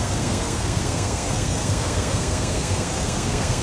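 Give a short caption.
Steady rushing of whitewater at a river falls: an even, unbroken hiss with no changes in level.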